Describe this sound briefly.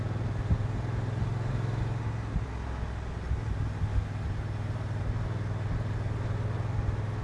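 Honda NT1100's 1084 cc parallel-twin engine running under way at a fairly steady cruise, a low, even engine note with light road and air noise.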